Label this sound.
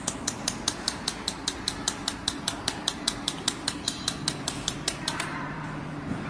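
laser welder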